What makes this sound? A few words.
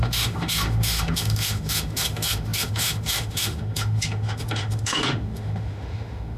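ratchet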